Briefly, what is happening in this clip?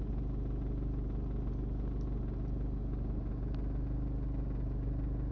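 A vehicle engine idling steadily close by, an even hum that neither revs nor changes for the whole stretch.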